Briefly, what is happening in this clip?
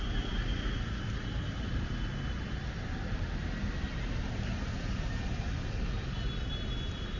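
Steady road traffic on a busy city road: engines and tyres of passing cars and buses.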